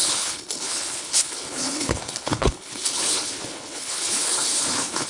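Rustling and brushing through forest undergrowth, swelling and fading, with two sharp snaps or knocks about two and a half seconds in.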